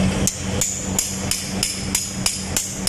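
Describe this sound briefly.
Hand hammer striking the steel lock fitting on a boom truck's wire rope cable, to drive the lock home on the cable.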